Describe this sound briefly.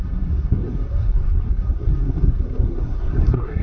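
Wind buffeting the microphone, a steady low rumble.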